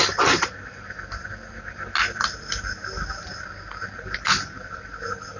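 Scattered sharp plastic clicks and taps from a Manto AIO 80W vape mod being handled, with its battery and snap-on side cover going in and out. The loudest click comes a little over four seconds in.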